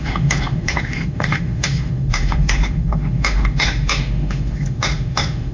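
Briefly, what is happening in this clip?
A metal spoon clicking and scraping against a ceramic bowl as thick yogurt mixture is scraped out into a pan: a run of sharp, irregular clicks.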